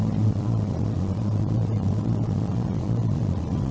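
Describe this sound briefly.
A car driving at steady speed on a paved road, heard inside the cabin: a low, even rumble of engine and tyre noise.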